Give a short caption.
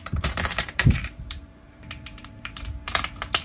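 Kitchen knife cutting through a cooked lobster tail's shell on a plastic cutting board.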